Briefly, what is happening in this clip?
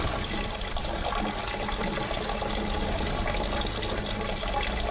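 Grape juice poured from a plastic bucket into a large copper cauldron.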